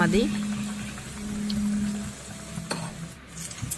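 Batter-coated ripe jackfruit pieces deep-frying in hot oil, with a steady soft sizzle of bubbling oil. There is a single sharp click about three seconds in.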